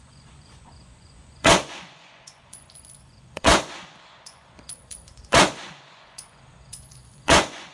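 Semi-automatic pistol fired four times in slow, deliberate single shots about two seconds apart, each a sharp crack with a short ringing tail.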